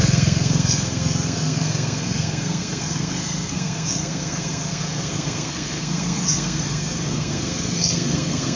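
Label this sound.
vehicle engine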